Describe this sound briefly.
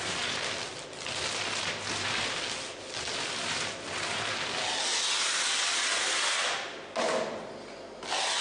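Repeated rubbing and scraping strokes as a roller and a broad filling blade spread and smooth wet ready-mixed filler along a plasterboard wall joint.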